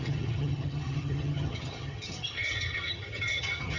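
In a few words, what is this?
metal parts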